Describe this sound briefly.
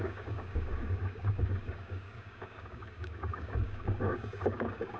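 Rough sea water sloshing and splashing around a sea kayak, with a heavy, pulsing low rumble as waves and wind buffet the camera housing.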